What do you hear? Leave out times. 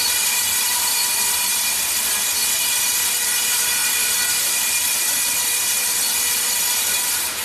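Sawmill machinery running without cutting: a steady mechanical hum with a high whine.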